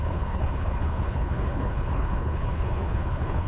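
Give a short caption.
Steady drone of a semi-truck heard from inside the cab while driving: low engine and road rumble with a faint steady whine above it.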